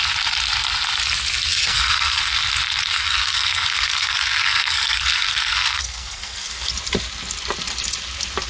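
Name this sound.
frying pan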